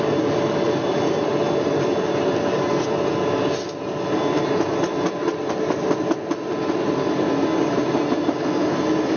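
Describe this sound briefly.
Airliner takeoff heard inside the cabin: the Boeing 737-800's jet engines run at takeoff power with a slowly rising whine, over a rapid rhythmic rattle of the wheels on the runway.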